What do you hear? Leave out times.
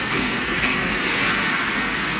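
Steady rumbling, rattling noise of heavy steel-bar handling machinery running on a forging line.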